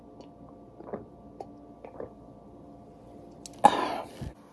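A man gulping water from a glass mason jar, with quiet swallows every second or so. About four seconds in comes a loud breathy gasp after drinking.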